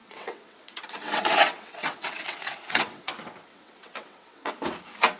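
Foam-board model airplane being handled: a run of irregular clicks, creaks and short rubs of the foam sheets against hands and each other, with a few light knocks against a wooden tabletop. Loudest about a second in.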